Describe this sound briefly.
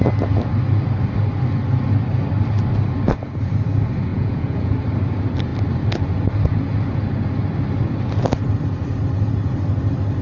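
Hitachi machine-room-less lift car travelling upward: a steady low hum and rumble of the ride.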